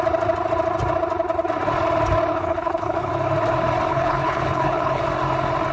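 Yamaha 15 hp outboard motor running just after a pull start. For the first couple of seconds it is rough and uneven, then it settles into a steady, slightly high idle. The early stumbling is a lean run from starting without the choke on.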